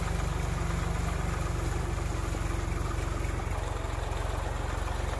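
Swaraj 960 FE tractor's diesel engine running steadily with an even low throb.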